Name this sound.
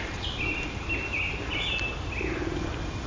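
animal call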